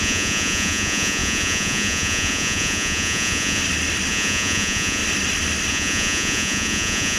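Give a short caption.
A car driving steadily at highway speed: constant road and wind noise with a low rumble underneath.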